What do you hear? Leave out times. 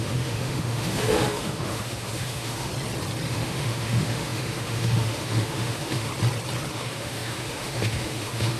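Kitchen spray faucet running a steady stream of tap water onto a red sea bream fillet and into a plastic tub while it is rinsed, with a few sharp knocks.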